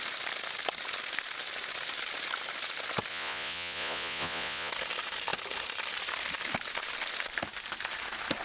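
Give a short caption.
Water pumped out of an above-ground pool, gushing from a hose in a steady stream and splashing down onto ice and snow.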